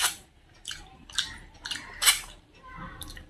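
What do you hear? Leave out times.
Close-miked wet chewing and lip-smacking while eating chicken shawarma.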